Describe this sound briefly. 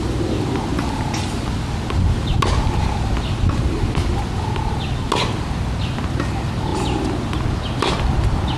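Tennis ball being struck by a racket in a hard-court rally.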